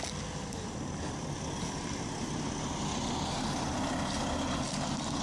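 A motor vehicle passing on the road: tyre and engine noise swells to its loudest about four to five seconds in, then eases off. A few sharp clicks sound over it.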